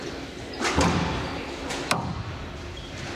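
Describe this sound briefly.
Squash rally.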